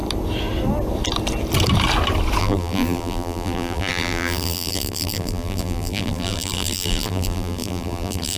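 Fishing tackle being handled: scattered clicks and scrapes over a steady low rumble, with a louder knock about one and a half seconds in.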